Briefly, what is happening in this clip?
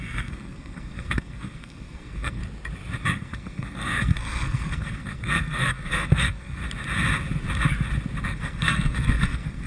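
Wind buffeting the microphone during a fast ski descent, with the scraping hiss of skis cutting through snow.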